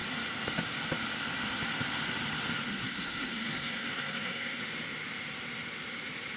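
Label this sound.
jet turbine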